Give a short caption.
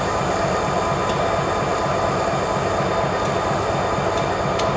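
Canadian Pacific EMD SD40-2 diesel locomotives idling at a standstill: a steady engine rumble with an even low pulse and a thin whine.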